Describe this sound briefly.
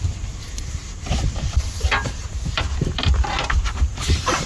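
A cloth being wiped over the inside of a van's window glass.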